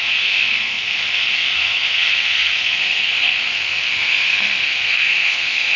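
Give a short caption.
Chopped carrots and capsicum sizzling steadily in hot oil in a wok as they are lightly sautéed. A spatula stirs them, scraping and giving a few knocks against the pan.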